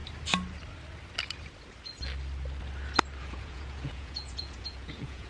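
Glass beer bottle being opened by hand: a few light clicks of handling, then one sharp click about three seconds in as the cap comes off. The beer is warm and foams over.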